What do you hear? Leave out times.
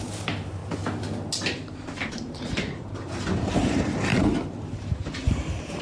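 Scattered clicks, knocks and rustling from a phone being carried and handled.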